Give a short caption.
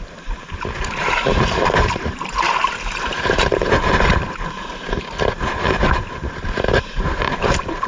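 Gusty wind buffeting the microphone and water sloshing against a small boat, while a conventional jigging reel is cranked steadily, winding line in.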